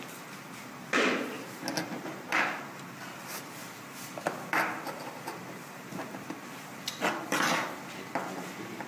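Handling noises on a tabletop: a small cardboard box and a metal rebuildable dripping atomizer picked up, slid and set down, giving a string of short knocks and scrapes with a few louder taps.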